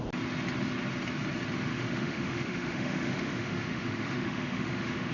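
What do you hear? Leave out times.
Leafy greens stir-frying in a hot pan.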